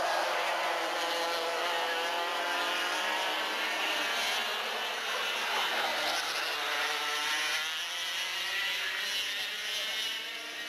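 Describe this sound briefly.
A pack of Parilla two-stroke kart engines racing, several overlapping notes rising and falling as the drivers go on and off the throttle through the corners.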